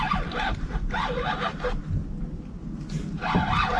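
Fishing reel being cranked in three bursts of about a second each, with pauses between, as a hooked catfish is reeled in.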